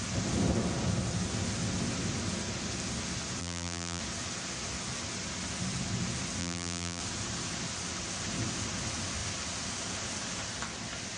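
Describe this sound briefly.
Steady thunderstorm rain falling.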